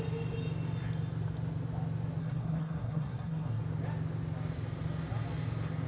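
Steady low rumble of a running vehicle, even throughout, with faint voices in the background.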